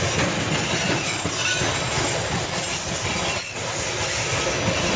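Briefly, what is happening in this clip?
Freight train of covered grain hopper cars rolling past at close range: a steady rumble of steel wheels on the rails, with a faint high wheel squeal now and then.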